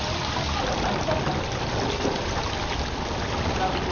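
Lobster pieces deep-frying in a fryer of hot oil: a steady sizzle of bubbling oil.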